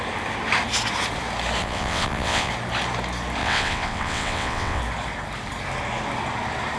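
Towel rubbing and wiping over a bicycle frame right beside the microphone: repeated rustling, swishing strokes over a steady low rumble of handling and wind noise on the mic.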